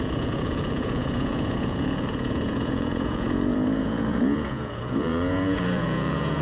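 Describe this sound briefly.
KTM 300 two-stroke dirt bike engine running at low trail speed, the revs rising and falling several times as the throttle is worked.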